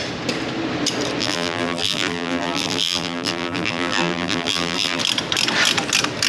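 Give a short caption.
Ratcheting brake caliper piston compressor clicking stroke by stroke as it pushes a caliper piston back into its bore.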